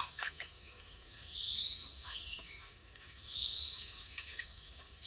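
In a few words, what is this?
insect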